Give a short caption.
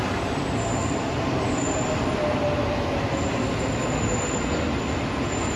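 Mumbai Metro Line 7 driverless train slowing to a stop at the platform.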